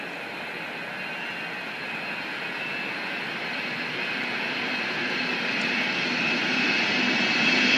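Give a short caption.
Boeing 707 freighter's four jet engines at takeoff power, the whine growing steadily louder as the aircraft rolls closer.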